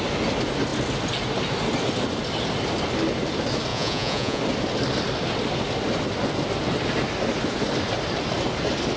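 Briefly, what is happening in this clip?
Freight train of covered hopper wagons rolling past: a steady rumble and rattle of steel wheels on the rails, with faint high wheel squeals now and then on the curve.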